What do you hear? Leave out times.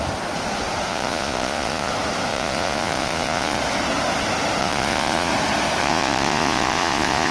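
Muddy rainwater rushing down a stone-lined channel and spilling over a small weir, a steady rushing that grows gradually louder.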